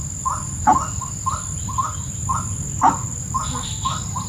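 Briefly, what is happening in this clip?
White-breasted waterhen calls.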